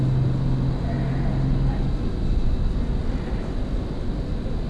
Grajska ulica, Maribor, Slovenia - corners for one minute
one minute for this corner: Grajska ulica 5